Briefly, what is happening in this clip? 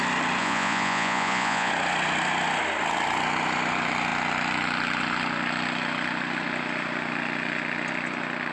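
Amphibious 6x6 ATV's engine running steadily as its wheels churn and splash through the lake water.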